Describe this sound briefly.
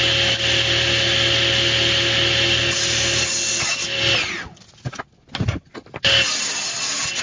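Table saw running and crosscutting plywood on a sled.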